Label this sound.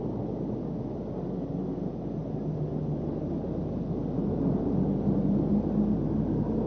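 engine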